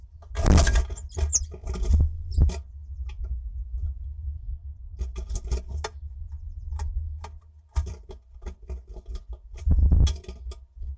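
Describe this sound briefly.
Small songbird at a wooden nest box: irregular taps, scratches and knocks on the wood.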